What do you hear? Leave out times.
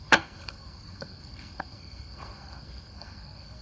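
Cleaver striking pork hock on a wooden chopping board: about nine sharp knocks at uneven intervals.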